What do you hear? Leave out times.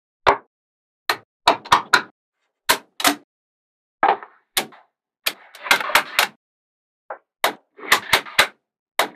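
Small magnetic balls clicking sharply as they snap together, singly and in quick runs.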